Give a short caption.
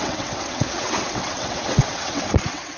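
Shallow stream running over stones, with splashing as someone wades through the water.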